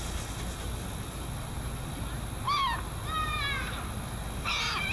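Seagulls calling in short cries: one at the start, two a little past halfway, and the loudest near the end, over a steady low rumble.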